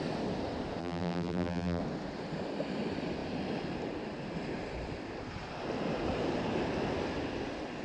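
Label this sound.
waves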